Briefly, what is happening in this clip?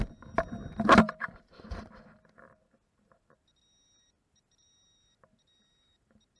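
Dry soil being dug and handled in a fresh hole: scraping, crunching and sharp knocks. There are two long bouts.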